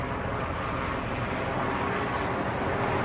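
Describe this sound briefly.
Military helicopter flying past: a steady drone with several held tones that grows louder and fuller as it comes nearer.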